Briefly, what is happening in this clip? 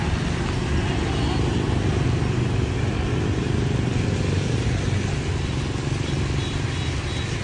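Dense traffic of motorbikes and cars passing close by on a rain-wet street: a steady wash of small engines and tyre hiss on wet asphalt.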